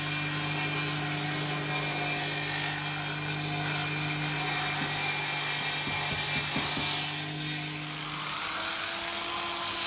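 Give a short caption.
Table saw running and ripping a thick wood slab.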